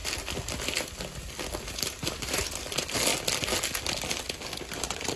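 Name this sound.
frying pan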